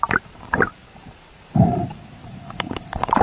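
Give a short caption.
Underwater handling noises of a speared fish held on a speargun shaft: a string of sharp clicks and knocks.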